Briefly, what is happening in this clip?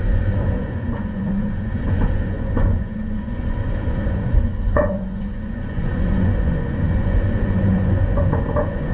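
Toyota Tacoma driving on a rough dirt off-road trail: a steady low engine hum and rumble, broken by a few short knocks and squeaks from the truck over the bumps.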